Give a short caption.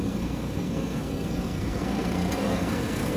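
Excavator's diesel engine running steadily as the machine works, heard from inside its cab.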